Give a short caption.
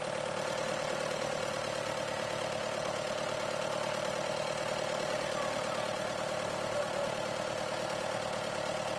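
Boat engine idling steadily, an unbroken drone with a strong steady hum.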